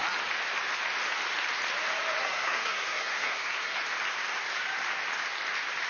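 Audience applauding steadily, a dense clapping that eases off a little near the end.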